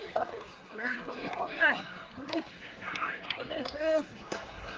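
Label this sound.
shinty stick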